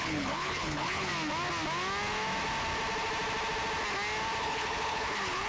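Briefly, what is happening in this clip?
Sport motorcycle engine revved hard while standing still.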